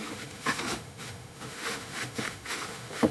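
Artificial pine greenery rustling and crackling as its stiff wired stems are pushed down into a small wooden sleigh, with a few light clicks and taps.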